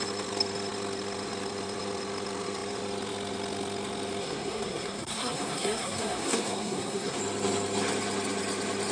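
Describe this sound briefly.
Metal lathe running steadily while a tool cuts an aluminium tube to size.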